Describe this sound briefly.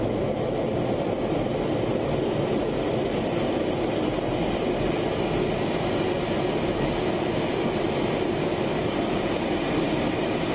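Steady, loud noise of an F-16 fighter's jet engine and rushing air, heard from inside the cockpit during the takeoff roll and climb-out.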